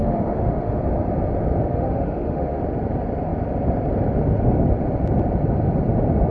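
Motorcycle riding along at steady speed, heard from its own onboard camera: a dense engine and wind rush, growing slightly louder near the end.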